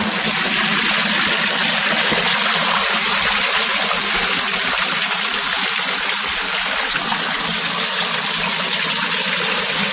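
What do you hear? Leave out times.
Spring water running over stone steps and spilling from a small stone basin: a steady trickle and splash.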